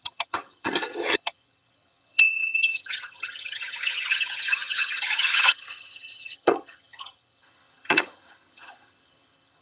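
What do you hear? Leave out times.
A stainless-steel ultrasonic cleaner tank is handled with a few knocks.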